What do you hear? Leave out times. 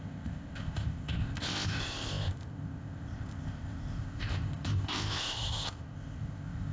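Scattered clanks and knocks of sheet-metal parts being handled as an air-conditioner condenser fan blade and grille are fitted to a new fan motor.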